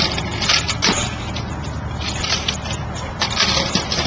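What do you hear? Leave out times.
Razor kick scooter on a concrete sidewalk: sharp, separate clacks of its wheels and deck hitting the pavement as it is hopped and ridden, scattered irregularly throughout.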